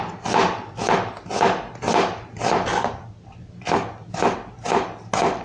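Chef's knife slicing a halved white onion on a cutting board, the blade knocking the board in an even rhythm of about two strokes a second, with a short pause about halfway through.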